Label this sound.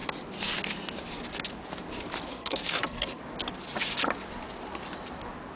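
paper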